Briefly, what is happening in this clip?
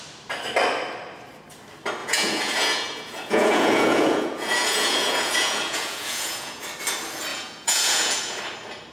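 Steel bracing pieces being knocked, set down and shifted on a steel welding table, with hammer taps.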